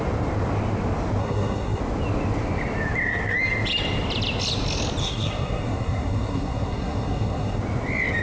Berlin: Vermessungspunkt Friedel- / Pflügerstraße - Klangvermessung Kreuzkölln ::: 10.07.2010 ::: 04:33
10 July 2010, 04:33